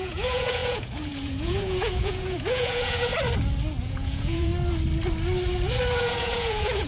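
Whine of a SprintJet micro RC jet boat's 2435 4800kv brushless motor and jet drive, running hard on a 3S lipo. The pitch steps up and down several times as the throttle is eased and opened.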